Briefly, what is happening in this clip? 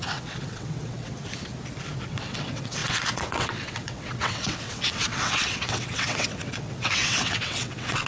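Pages of a paperback book being turned and leafed through: faint paper rustling with a few soft flicks.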